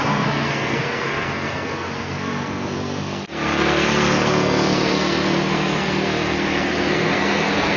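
A motor engine runs steadily under a wash of outdoor noise. The sound breaks off abruptly about three seconds in and comes back louder.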